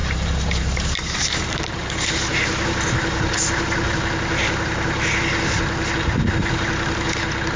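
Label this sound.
vehicle engine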